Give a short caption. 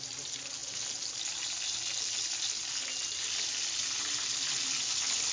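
Pork pieces sizzling in hot oil in a wok: a steady frying hiss.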